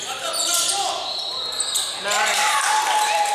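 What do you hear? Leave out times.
Basketball game in an echoing gym: the ball bouncing on the hardwood floor, with indistinct voices of players and onlookers calling out, and a few short high squeaks.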